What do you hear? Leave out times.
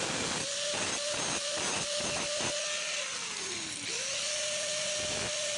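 Handheld electric angle grinder cutting into the threaded end of a small steel bolt held in pliers: a steady high motor whine over a rough grinding rattle.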